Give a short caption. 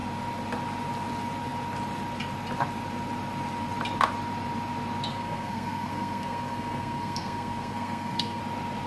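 Steady kitchen appliance hum with a thin high whine, broken by a few light knocks and clicks.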